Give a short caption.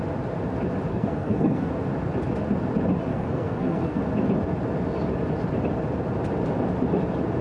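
Steady running noise inside a 381-series limited-express train car moving at speed: wheels rumbling on the rails, with occasional faint clicks.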